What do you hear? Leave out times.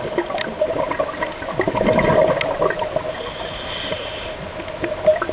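Scuba diver breathing through a regulator underwater.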